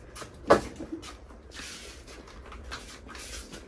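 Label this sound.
cat scratcher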